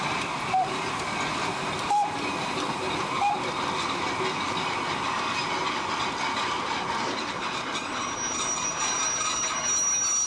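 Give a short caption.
Narrow-gauge steam locomotive working a freight train uphill, with a dense steady hiss of steam and exhaust.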